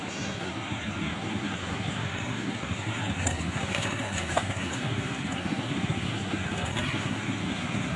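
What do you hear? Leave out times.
Steady rushing of flowing river water, growing slightly louder.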